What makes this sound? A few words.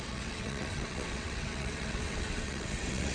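freight train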